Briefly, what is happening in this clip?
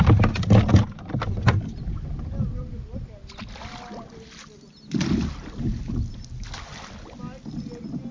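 Handling noise on a plastic fishing kayak.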